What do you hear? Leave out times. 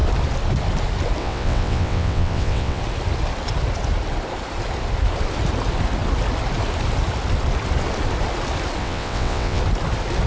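A fast mountain river rushing steadily, a continuous roar of water with a strong low rumble.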